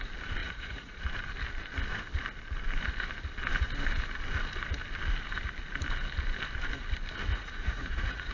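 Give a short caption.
Mountain bike ridden fast downhill on gravel and dirt trail: tyres rumbling over the ground, wind buffeting the camera microphone, and sharp rattles and knocks from the bike over bumps.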